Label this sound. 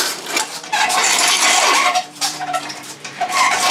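metal clatter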